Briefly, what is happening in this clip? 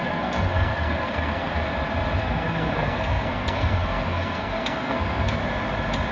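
Warner & Swasey turret lathe running steadily, with a faint whine and a handful of sharp metallic clicks as its turret and slide levers are worked.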